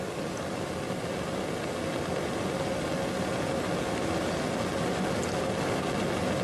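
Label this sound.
room tone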